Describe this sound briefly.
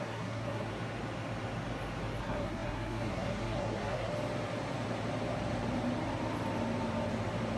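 MAG VTC-1600 CNC vertical turning center moving its ram and saddle along the cross rail under power. A steady drive whine sits over the machine's hum.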